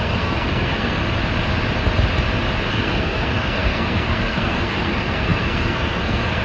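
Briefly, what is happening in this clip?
Steady room noise: an even hiss with a faint, constant hum, broken only by a few faint clicks.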